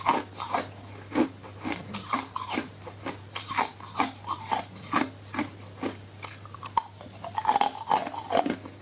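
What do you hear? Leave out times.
Crushed ice being chewed in the mouth, a steady, regular run of crisp crunches, mixed with ice pieces clinking as they are picked out of a bowl.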